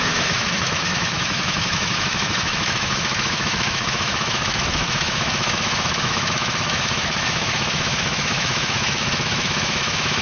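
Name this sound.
tractor engine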